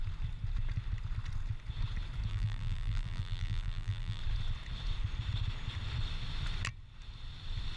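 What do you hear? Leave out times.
Wind buffeting the camera microphone of a mountain bike rolling fast over a gravel trail, a continuous low rumble under a steady hiss of the tyres on loose stones.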